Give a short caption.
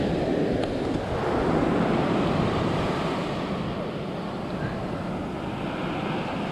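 Surf washing up the beach, with wind on the microphone.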